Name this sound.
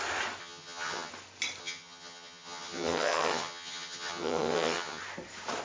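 backpack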